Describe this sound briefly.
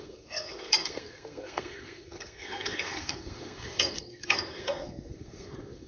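Hands and shoes striking the rungs of a metal ladder as a hiker climbs it: irregular clanks and knocks, a few of the sharper ones ringing briefly.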